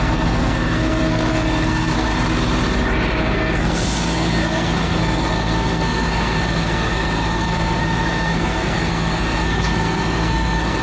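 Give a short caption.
Johnston street sweeper's engine running at a steady speed, with several steady whining tones over its hum.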